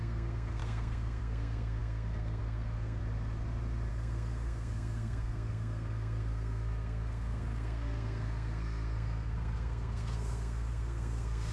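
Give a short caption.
Volvo 235EL excavator's diesel engine running steadily with a deep low hum while the machine digs and swings, heard from inside the cab.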